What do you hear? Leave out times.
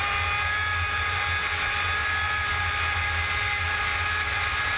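Yamaha SX-R 700 snowmobile's three-cylinder two-stroke engine running at a steady cruise, its pitch easing off and picking up slightly a few times, over a steady low rumble.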